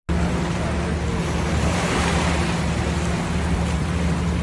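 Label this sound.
lake waves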